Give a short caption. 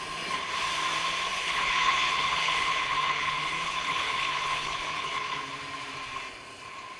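Two-stroke Polaris Switchback Assault snowmobile fitted with a Bikeman Velocity trail can exhaust, running steadily at low revs.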